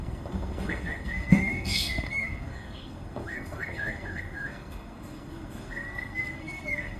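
High whistling in three phrases: a long note that rises at its start and then holds level, a quick run of short stepped notes, then another long held note. A single sharp knock sounds about a second in.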